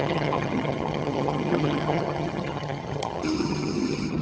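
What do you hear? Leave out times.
Steady underwater water noise picked up by a diving camera.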